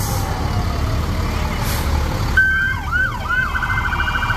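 An emergency vehicle siren sounds about two and a half seconds in: a short held tone, a few quick falling-and-rising sweeps, then a fast warbling yelp, over a steady low rumble of vehicles.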